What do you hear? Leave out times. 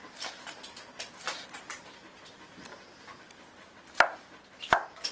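Knife chopping green chillies on a wooden cutting board.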